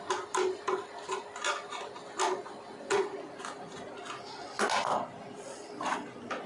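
Screwdriver clicking and scraping on the metal screw terminals of a car amplifier while a speaker wire is fastened: irregular light ticks, with a louder pair of clicks about four and a half seconds in.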